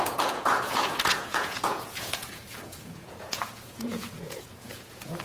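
A small audience applauding, the clapping dying away about two seconds in, leaving faint voices.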